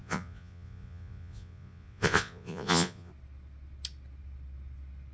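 A handful of light clicks and taps from the spiral-bound paper journal being handled and shifted on a tabletop, with a louder pair a little past halfway. A low steady hum runs underneath.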